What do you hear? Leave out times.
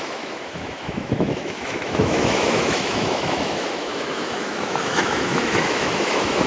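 Sea waves breaking and washing over a pebble shore and around rocks, a rushing surf that swells and falls, with wind buffeting the microphone.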